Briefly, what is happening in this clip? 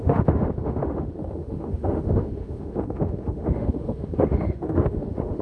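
Wind gusting and buffeting the microphone in uneven bursts.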